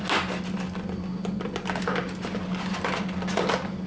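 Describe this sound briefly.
Hands knotting the neck of a small inflated latex balloon: scattered short rubbing clicks and crinkles of stretched latex.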